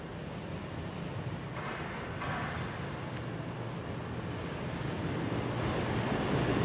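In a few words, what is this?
diesel train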